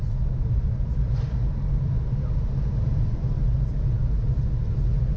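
Car driving on a wet highway in heavy rain, heard from inside the cabin: a loud, steady low rumble of road and tyre noise with rain hiss over it.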